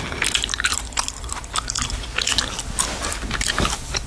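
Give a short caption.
Close-miked chewing of sour gummy worms.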